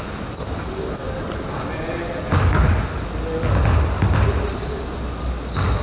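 Basketball bouncing on a court, with a few short, high sneaker squeaks and players' voices in the background.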